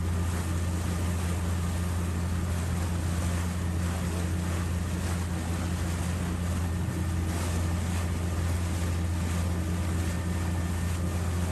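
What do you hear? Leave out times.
A tour boat's engine running with a steady low hum.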